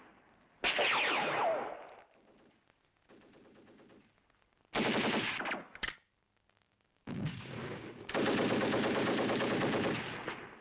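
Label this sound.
gunfire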